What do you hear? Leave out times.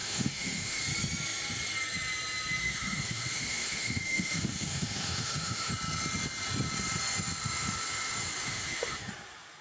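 Electric motors of a small toy RC helicopter whining as its rotors spin.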